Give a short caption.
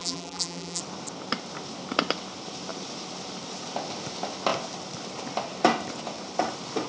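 Scattered light clicks and taps of a plastic paint cup filled with mixed paint being handled and fitted onto a spray gun, over faint hiss.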